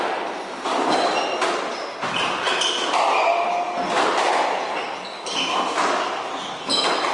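Squash rally: the ball struck by rackets and smacking off the walls about once a second, each hit ringing in the court. Short high squeaks of sports shoes on the wooden floor come between the hits.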